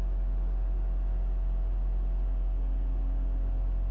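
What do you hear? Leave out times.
Skid-steer loader's diesel engine idling steadily, heard from inside the closed operator cab.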